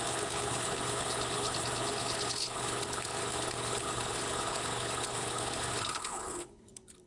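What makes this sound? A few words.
applause, film projector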